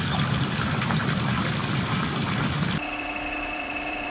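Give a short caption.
Pool water churning and splashing from the filter return jets.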